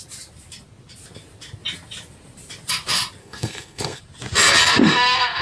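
Rustling and clicking handling noises, then a louder scraping sound lasting about a second with a brief falling tone about five seconds in.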